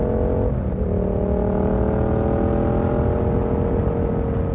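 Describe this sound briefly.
Yamaha MT-07's 689 cc parallel-twin engine heard from the rider's seat, running at a steady cruise.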